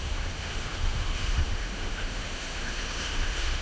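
Wind rumbling on the microphone over the wash of choppy sea against a small boat's hull.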